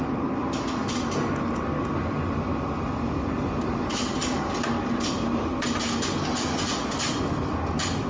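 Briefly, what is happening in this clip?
Screwdriver turning a screw in the sheet-metal case of a Uniview 8-channel PoE NVR: irregular small metallic clicks and scrapes in short clusters, over a steady background hum.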